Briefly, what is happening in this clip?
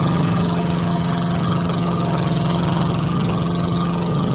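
Small engine of a FORT Alien HY 5.2 tracked dumper running steadily under load as it is driven through deep mud.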